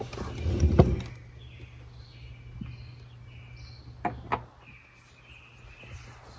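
New oil filter being handled and spun by hand onto its threaded mount under the engine. A brief rustle comes near the start and two light clicks about four seconds in.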